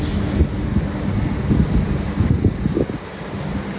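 Steady low mechanical rumble with a faint hum, wind buffeting the microphone, and a few low knocks.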